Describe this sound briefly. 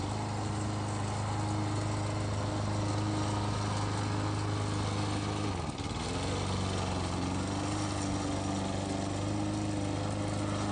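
A homemade remote-controlled lawn mower's small petrol engine runs steadily as it drives and cuts grass.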